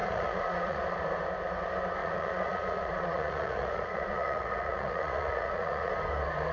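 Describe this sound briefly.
Multirotor drone's electric motors and propellers heard through its own onboard camera: a steady, loud whine whose pitch wavers up and down as the drone manoeuvres, with short bursts of low rumble coming and going.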